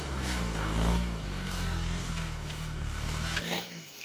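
Vehicle engine revving hard under load as it climbs a steep hill, the revs rising and falling. It cuts off abruptly about three and a half seconds in.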